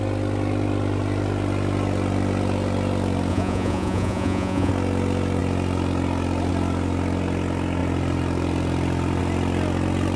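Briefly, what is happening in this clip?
Modified New Holland tractor's diesel engine running hard under load as it drags a weighted harrow through sand.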